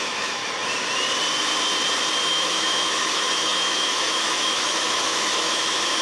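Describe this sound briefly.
Electric food processor pureeing a wet mix of herbs, celery and onion with oil. Its motor runs loud and steady.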